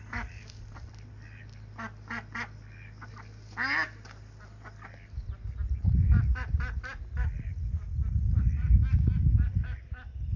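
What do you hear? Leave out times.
Wild ducks calling in quick runs of short repeated notes, again and again.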